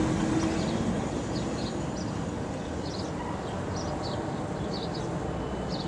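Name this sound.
tram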